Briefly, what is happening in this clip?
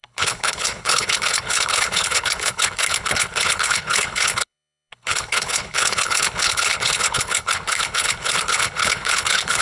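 Rapid typing: a dense, fast run of key clicks, broken by four short silent pauses.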